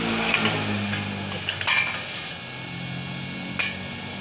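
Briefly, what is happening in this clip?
Stick-welding arc on galvanized square steel tubing, crackling and sputtering in bursts as the electrode is struck and run along a frame joint.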